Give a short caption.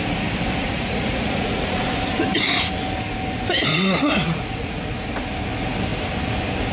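Steady indoor hum, like a building's ventilation.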